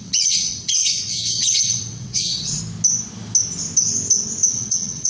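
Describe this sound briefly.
Fischer's lovebird chattering loudly and without a break.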